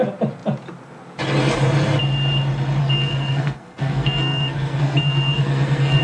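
Iveco tractor unit's diesel engine running steadily as it backs off a low-loader trailer, with its reversing alarm beeping about once a second.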